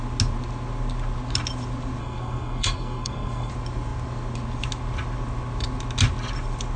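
A small screwdriver clicking and scraping against the button-cell batteries and plastic housing of a keychain flashlight as the cells are pried at. There are a few scattered sharp clicks, the loudest about two and a half seconds in and another near the end, over a faint steady hum.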